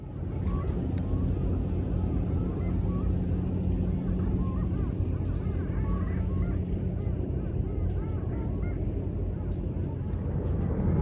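Flock of geese honking in the distance, many short calls overlapping, over a steady low hum.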